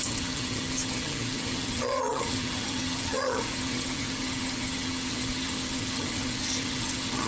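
Blue Persian cat mewing faintly: two short mews about two and three and a half seconds in, and a fainter one near the end.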